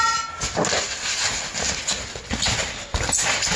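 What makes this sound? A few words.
plastic packaging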